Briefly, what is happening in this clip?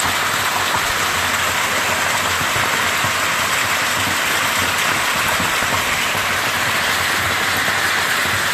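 A narrow waterfall pouring steadily into a rock pool, an even splashing rush of water.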